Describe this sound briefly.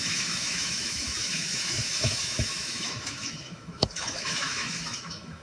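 Kitchen tap running cold water into a bowl to cool a soft-boiled egg, a steady rush with a few light clinks.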